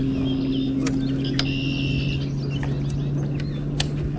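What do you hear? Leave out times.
Bass boat's bow-mounted electric trolling motor humming steadily.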